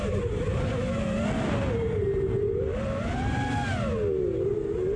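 FPV racing drone's electric motors whining, the pitch rising and falling with the throttle, over a heavy rumble of wind on the microphone.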